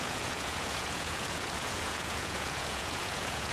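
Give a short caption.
Downpour of rain falling steadily, a dense, even hiss of countless drops.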